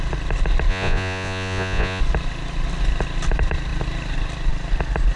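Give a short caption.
Motorbike riding along a rough dirt road, its engine running under a steady low rumble, with frequent knocks and rattles as it jolts over the ruts.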